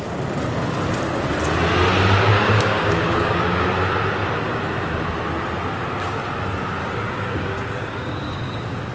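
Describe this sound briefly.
City street traffic: cars passing.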